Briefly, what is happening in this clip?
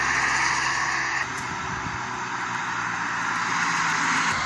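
A car passing on a highway.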